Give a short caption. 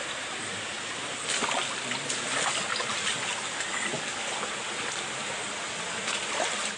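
Small stream running with a steady wash, under scattered footsteps on stones and rustling of bamboo leaves as someone picks their way along the streambed.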